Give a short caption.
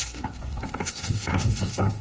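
Paintbrush working oil paint on the painting panel and palette.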